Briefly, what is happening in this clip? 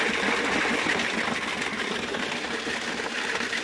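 Stone-crushing plant running: a Metso GP100 cone crusher and its conveyor belts carrying crushed gravel and boulders, making a steady mechanical din with a rattle.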